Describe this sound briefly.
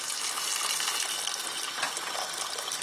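Boiling water pouring in a steady stream from an electric kettle into a stainless-steel pot of sea buckthorn berries and mint, starting suddenly as the pour begins.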